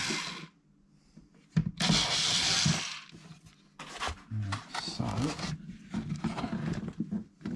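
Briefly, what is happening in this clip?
Electric screwdriver whirring in two bursts.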